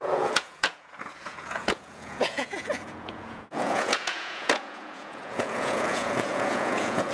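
Skateboard on concrete: a series of sharp clacks from the board's tail and wheels hitting the ground, then the steady roll of the wheels with one loud crack of a pop or landing about four and a half seconds in.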